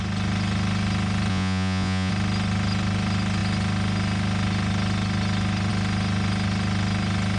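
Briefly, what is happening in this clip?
A motor running steadily with a constant low hum, together with the even hiss of a hose nozzle spraying water.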